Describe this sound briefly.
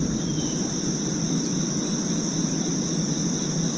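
Steady, high-pitched chorus of insects, crickets, droning continuously without a break, over a low background rush.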